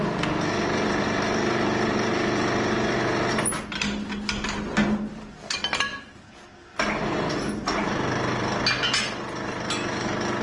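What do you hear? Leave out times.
Drive motor and gearing of a homemade three-roll bending-rolling machine running in three separate runs as it twists a steel flat bar.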